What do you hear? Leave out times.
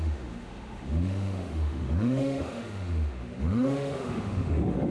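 Nissan GT-R R35's twin-turbo 3.8-litre V6 revved while parked, through an iPE remote-controlled valved performance exhaust. A string of about six quick throttle blips comes first.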